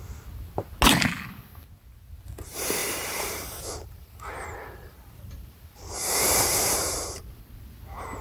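A single shot from an AR-15 rifle chambered in .223 Remington about half a second in, a sharp loud crack that dies away quickly. Later come two long, hissing breaths a few seconds apart, with fainter ones between.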